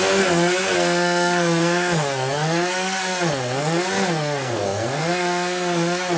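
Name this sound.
chainsaw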